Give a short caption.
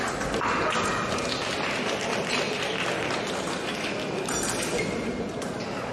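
Echoing fencing-hall din: épée blades clinking and ringing in short, irregular strikes from bouts on several pistes.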